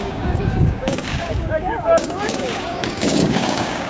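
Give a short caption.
Small-arms gunfire: rifles and a light machine gun firing irregular single shots and short bursts, with shouted voices between the shots.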